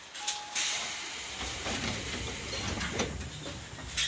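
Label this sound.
train air system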